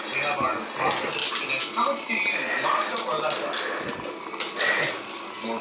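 A dog whining and yipping excitedly while begging for a treat, with its claws clicking and scrabbling on the vinyl kitchen floor as it dances about.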